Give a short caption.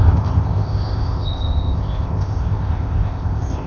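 Outdoor ambience: a low, steady rumble.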